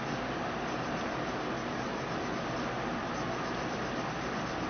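Prismacolor colored pencil scratching softly on paper in steady shading strokes.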